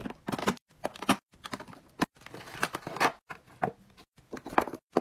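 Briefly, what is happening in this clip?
Irregular clicks, taps and short scrapes of small items being handled and set into a makeup train case: plastic paint pots and tools placed in its trays, bottles set on its shelves.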